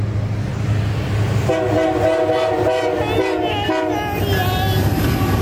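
Union Pacific diesel freight locomotive sounding its multi-tone air horn about one and a half seconds in, held for about two and a half seconds with a couple of brief breaks near the end, over the low steady rumble of its diesel engines.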